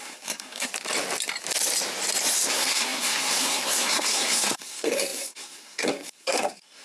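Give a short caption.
Rustling and crinkling from camping gear being handled and set up, with scattered clicks and knocks, broken by a few short pauses.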